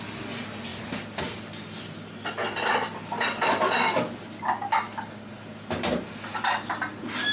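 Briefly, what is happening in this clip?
Metal spoons and utensils clattering and clinking against bowls while a shaved-ice dessert is topped.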